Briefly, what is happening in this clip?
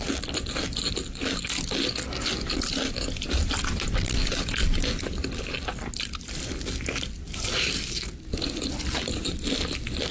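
Close-miked eating: irregular crunchy bites and chewing, mixed with scraping sounds.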